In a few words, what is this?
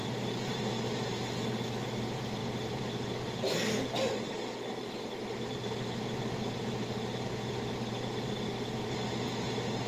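appliance hum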